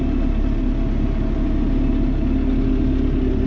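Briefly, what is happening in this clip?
John Deere tractor's diesel engine running steadily at low revs, about 1100 rpm, heard from inside the cab, with an even low rumble.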